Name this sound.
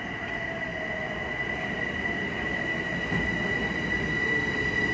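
electric train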